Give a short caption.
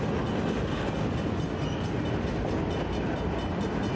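Freight cars of a passing train rolling by close at hand: a steady loud rumble and rattle of steel wheels on the rails, with some clickety-clack.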